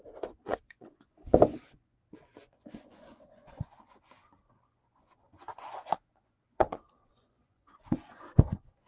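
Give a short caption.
Hands opening and handling a Panini National Treasures cardboard card box: scattered taps, knocks and scraping of cardboard.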